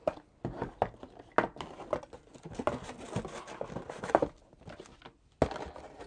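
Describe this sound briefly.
Cardboard box and paper packaging rustling as a soldering station's parts are unpacked by hand.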